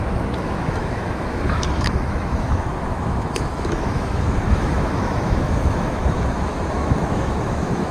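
Steady rumble of road traffic, with a few light clicks; the first, right at the start, is a putter striking a golf ball.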